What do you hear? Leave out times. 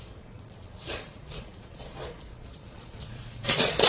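Packing tape being ripped off a cardboard box and its wrapping torn away: a few short tearing rasps.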